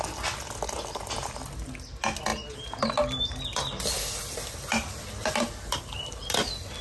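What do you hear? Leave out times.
Metal ladle clinking against a ceramic bowl and a metal pot as soup is scooped and served, a string of sharp, irregular clinks. Birds chirp faintly in the background.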